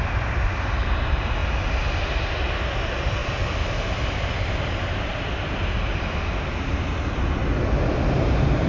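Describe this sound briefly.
Jet airliner engines heard close by as steady, loud noise with a deep rumble.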